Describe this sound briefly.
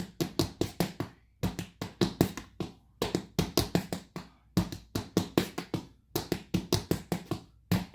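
Black tap shoes striking a small wooden tap board in a tap-dance routine.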